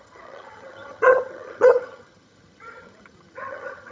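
Dogs barking: two loud barks about half a second apart a little over a second in, then fainter barking later on.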